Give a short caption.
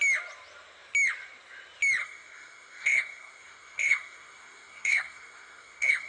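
Jacobin cuckoo (pied cuckoo) calling.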